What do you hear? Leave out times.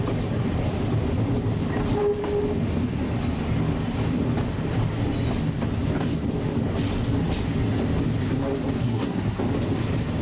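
Railway carriage running along the track: a steady rumble of wheels on rail, with brief thin squeals of wheel flanges against the rail now and then and a few rail-joint clicks.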